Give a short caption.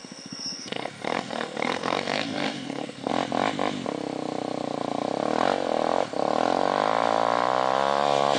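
Honda trail bike's single-cylinder four-stroke engine climbing a steep bare granite slope, revving up and down as the rider works the throttle.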